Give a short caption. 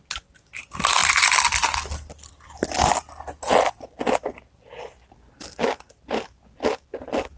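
Mister Potato ghost pepper potato crisps being bitten and chewed close to the microphone: many short, dry crunches in an irregular run.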